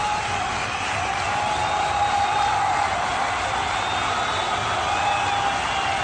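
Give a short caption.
Steady background hiss with faint, indistinct voices in the distance.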